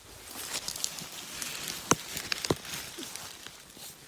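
Dry leaf litter and twigs crackling and rustling as someone steps and reaches through them, with a couple of sharper snaps about halfway through.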